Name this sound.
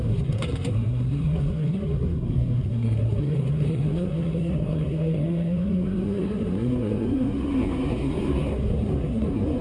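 truck engine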